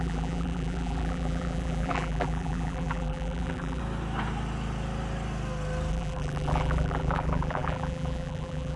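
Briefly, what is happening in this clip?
Small engine of a Chinese tracked stand-on mini skid steer running steadily with a steady whine while the machine is driven, with a few sharp knocks along the way.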